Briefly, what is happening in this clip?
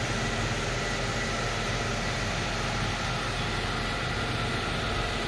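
Belt-driven Carrier open-type refrigeration compressor and its electric drive motor running steadily: a continuous machine hum with constant whining tones and a low drone.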